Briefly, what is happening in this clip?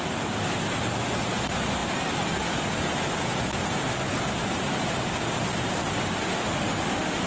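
Flooded, silt-laden mountain river rushing in spate: a steady, unbroken noise of fast water.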